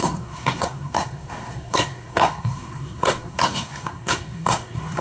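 Clear-glue slime being kneaded and squeezed by hand in a plastic bowl: a string of small wet clicks and pops, about one or two a second, at irregular intervals.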